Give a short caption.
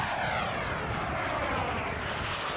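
Turbine engine of a radio-controlled Jet Legend F-16 model jet in flight.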